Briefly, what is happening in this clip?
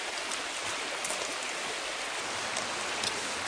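Steady rushing of a river, with a few faint knocks of boots stepping on the log stairs.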